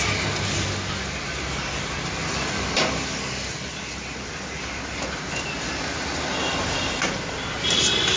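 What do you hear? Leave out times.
A knife and tongs clicking sharply a few times against a steel tray as chicken is shaved off a vertical shawarma spit, over a steady low rumble.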